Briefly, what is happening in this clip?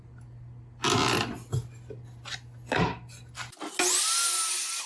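A pine board scraping and knocking as it is slid against a miter saw's fence and table: several short scrapes and a few sharp knocks.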